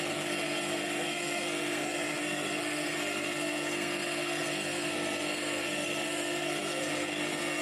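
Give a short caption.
Hotpoint Aquarius WMF720P washing machine spinning its drum at a steady speed, its motor giving an even whine with several steady tones.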